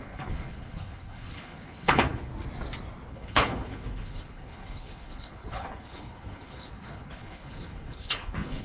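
A few sharp knocks or bangs, irregularly spaced, the loudest two about one and a half and three and a half seconds in, over a steady outdoor background with small high chirps like birds.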